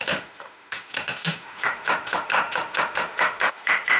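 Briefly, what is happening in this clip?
Chef's knife chopping green onions on a wooden cutting board in two long runs of quick, even strokes, with a few single cuts between them.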